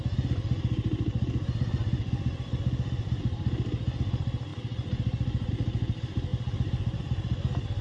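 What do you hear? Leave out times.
Bajaj Avenger 220 Street's single-cylinder engine running steadily while the motorcycle rides over a rough, rocky track.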